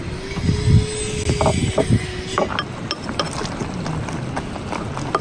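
A metal serving spoon clinking and scraping against the inside of an earthenware pot of stew, a string of short sharp clicks and knocks.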